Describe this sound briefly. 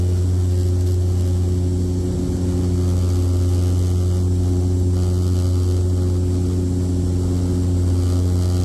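Steady low propeller drone heard inside the cabin of a De Havilland Dash 8-400 turboprop climbing after takeoff, a deep hum with higher overtones from its six-bladed propellers and Pratt & Whitney PW150A engines.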